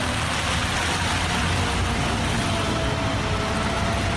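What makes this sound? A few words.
fire engine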